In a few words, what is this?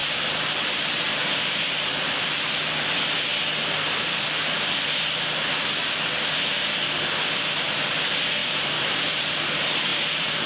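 ribbon mixer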